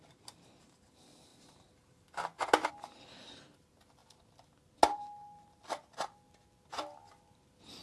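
Hard plastic clicks and knocks from a trimmer head spool being turned in the hands while nylon trimmer line is pulled out through its eyelets, with a soft hiss of the line sliding. A sharp click about four and a half seconds in is followed by a brief ringing tone, and a fainter ring comes about two seconds later.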